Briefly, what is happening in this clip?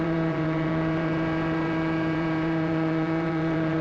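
Radio-controlled model airplane's motor and propeller running at steady throttle, loud and close through the onboard camera's microphone: one steady drone that holds its pitch.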